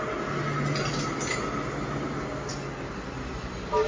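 GEMAC CDC-16III track tamping machine rolling along the rails, its engine running with a steady drone over a hiss of machinery and rail noise. A short tone sounds about three and a half seconds in.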